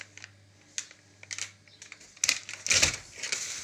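Plastic packaging crinkling and equipment knocking as hands rummage through a lifeboat's survival-equipment box: scattered light clicks and taps at first, then a louder stretch of rustling and knocks about two and a half seconds in. A steady low hum runs underneath.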